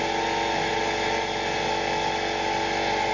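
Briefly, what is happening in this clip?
A small handheld electric power tool, such as a drill or rotary tool, runs steadily on a piece of metal. Its pitch dips briefly and recovers a few times as it is pressed into the work.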